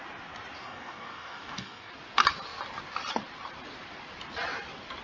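A few short, sharp clicks and taps from a stylus touching down on a tablet screen as straight lines are drawn, spaced irregularly and clustered around the middle, over a steady low hiss.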